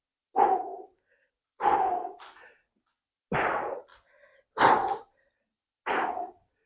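A man breathing out hard in time with bent-over dumbbell rows: six forceful, breathy exhalations, one every second and a bit, from exertion as he works through the set.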